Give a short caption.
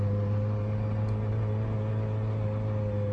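Motorcycle engine running steadily at low speed under way.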